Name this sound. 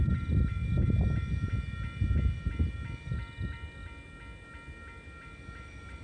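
train horn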